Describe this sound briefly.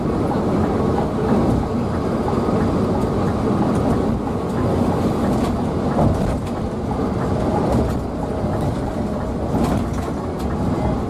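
Cabin noise inside a Scania K360iB coach cruising at highway speed: a steady low rumble of tyres and drivetrain, with a few light rattling clicks.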